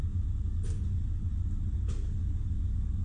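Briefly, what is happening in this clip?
Heavy machinery running with a loud, steady low engine rumble from a shrimp trawler's trawl winch and other heavy equipment.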